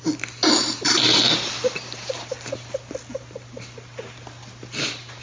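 A person laughing through a mouth stuffed with marshmallows: a sudden rush of breath, then a run of short muffled giggles at about four a second, and another rush of breath near the end.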